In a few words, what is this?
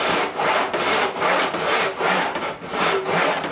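hand saw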